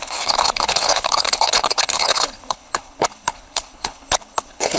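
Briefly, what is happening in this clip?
Wooden meat mallet pounding pork slices through plastic wrap on a wooden board.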